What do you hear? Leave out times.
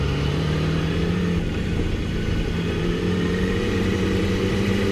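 Yamaha R6's inline-four engine heard close up from a bike-mounted camera while riding.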